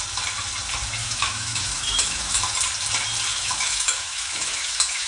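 Tomato and red chilli paste sizzling and crackling in hot oil with garlic and ginger in a frying pan, with small scrapes and taps of a spoon against a steel bowl as the paste is scraped in.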